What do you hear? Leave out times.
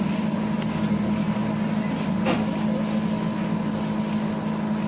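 A steady machine hum at a constant low pitch.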